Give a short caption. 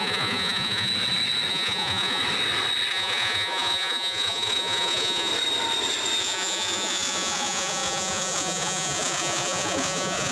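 Tupolev Tu-134 jet airliner landing, its two rear-mounted Soloviev D-30 turbofans whining and growing steadily louder as it approaches.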